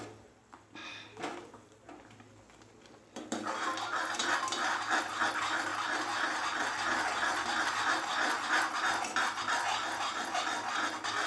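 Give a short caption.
A metal ladle scraping and clinking against a kadhai as thick gram-flour (besan) batter is stirred to break up its lumps. A few single knocks come first.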